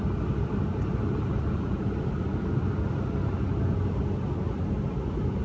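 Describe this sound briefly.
Steady low rumble of a Ford F-350 pickup driving, engine and road noise heard from inside the cab.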